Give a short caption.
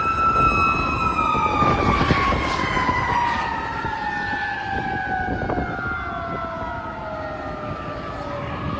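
Fire truck sirens as the aerial platform truck drives away.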